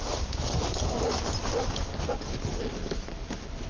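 A dog moving through dry fallen leaves: faint rustling and light clicks, busiest between about one and two seconds in.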